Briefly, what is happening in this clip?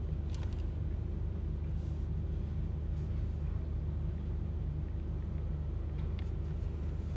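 Steady low hum and rumble of room background noise, with a few faint light taps and clicks scattered through it.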